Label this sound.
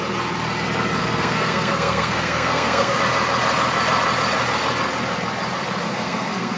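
diesel engine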